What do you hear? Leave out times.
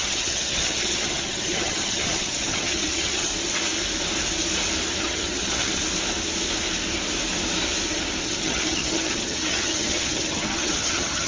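Small steam tank locomotive hauling loaded sugar-cane wagons past, with steam hissing steadily over the sound of the train on the move.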